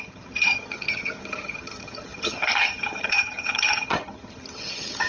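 Ice cubes clinking in a glass tumbler as it is tipped to drink, with scattered light clinks. A single knock about three and a half seconds in as the glass is set down on the table.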